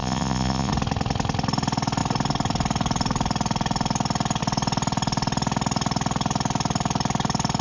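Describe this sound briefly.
Maytag Model 72 twin-cylinder two-stroke engine running steadily with a fast, even popping beat, driving a wringer washer's agitator through a tub of water and rags.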